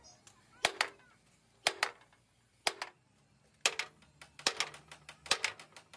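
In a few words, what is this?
hammer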